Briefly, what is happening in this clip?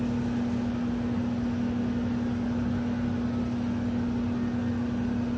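Handheld heat gun running steadily, a constant fan hum with a hiss of hot air, as it heat-shrinks automotive window tint film onto glass. A few faint ticks sound over it.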